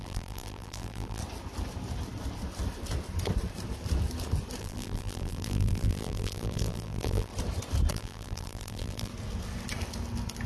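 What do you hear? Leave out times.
A woven straw hand fan flapped over a charcoal fire, making uneven airy flaps and gusts, with a few sharp clicks now and then.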